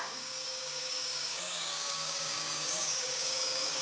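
Snaptain S5C toy quadcopter hovering, its small motors and propellers giving a steady high whine. The pitch steps up about one and a half seconds in and again near the end as the throttle changes.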